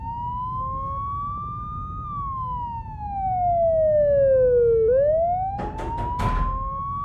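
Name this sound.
siren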